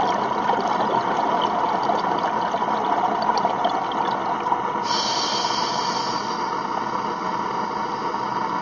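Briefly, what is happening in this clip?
Underwater sound picked up by a diver's camera: a steady rushing water noise. A scuba diver breathes through a regulator.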